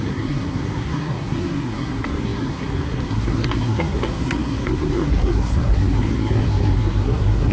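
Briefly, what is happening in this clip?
Car road noise heard from inside the cabin on a rough unpaved dirt road: a steady low rumble of tyres, suspension and engine.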